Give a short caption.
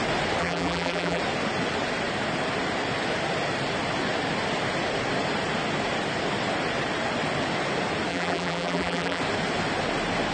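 Torrential tropical-cyclone rain pouring steadily onto a wet road and trees, a dense, even rush with no let-up.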